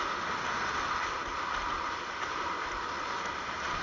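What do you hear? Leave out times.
Steady rush of water along a windsurf longboard's hull while sailing, swelling and easing a little in level.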